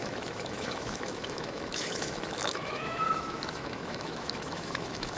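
Water poured in a steady stream from a steel jug into a clay cooking pot of stew.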